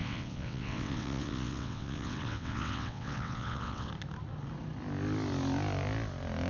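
Enduro dirt bike engines revving under load on an off-road course. Their pitch rises and falls with the throttle, most strongly in the second half.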